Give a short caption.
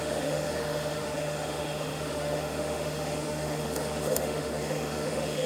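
Electric radio-controlled model airplane's motor and propeller whining as it flies around overhead.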